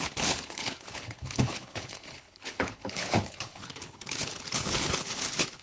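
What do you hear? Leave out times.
A few scattered knocks as items are handled on a desk.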